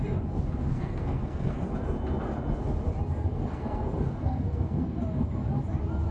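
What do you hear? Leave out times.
Suburban HÉV train running along the line, a steady low rumble of the carriage on the rails with occasional faint clicks.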